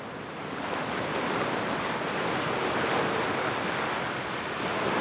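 Gentle surf washing on a sandy beach: a steady rushing noise that fades in over the first second and swells slightly a couple of times.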